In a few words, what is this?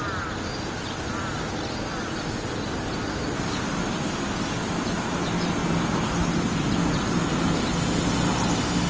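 insects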